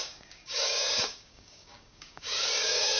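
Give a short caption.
LEGO MINDSTORMS EV3 robot's geared electric drive motors whirring in repeated stop-start bursts as it is driven by remote control. Each burst starts with a short rising whine as the motors spin up, and some fifteen bursts come in quick succession.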